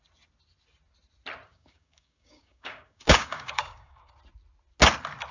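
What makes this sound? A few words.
rifle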